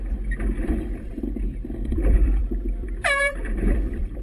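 One short air-horn blast, about a third of a second long, about three seconds in: a race committee finish signal as a sailboat crosses the line. Wind buffets the microphone and water slaps the hull throughout.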